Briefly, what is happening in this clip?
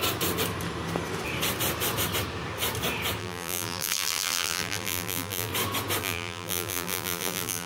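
Aerosol spray paint can hissing in many short, faint bursts.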